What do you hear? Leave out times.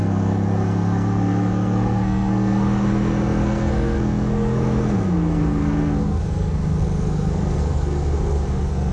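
Swapped 6.0-litre V8 in a Chevy Silverado, with a Texas Speed 223/226 cam, Kooks headers and a Borla XR-1 muffler, accelerating through the gears.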